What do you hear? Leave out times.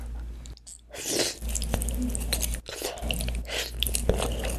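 Close-miked eating sounds: cream pasta noodles slurped up and chewed, with many small wet mouth clicks.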